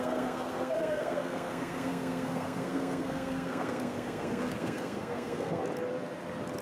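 Outboard motor of a D-class inshore lifeboat running at speed: a steady engine drone with the rush of the boat's wash.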